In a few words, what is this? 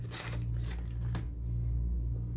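cough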